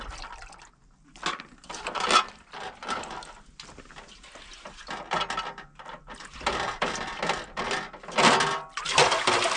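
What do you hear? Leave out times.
Hands splashing and swishing water in a metal bowl while washing chopped green vegetables, in irregular bursts with short pauses between them.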